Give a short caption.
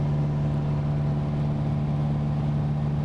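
A light aircraft's engine and propeller droning steadily in level cruise, heard inside the cockpit. The drone holds one low, unchanging pitch with higher tones above it, over a constant rush of air.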